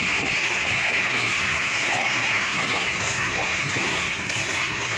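Steady soft wash of small waves lapping on a sandy shore, an even hiss with no distinct events.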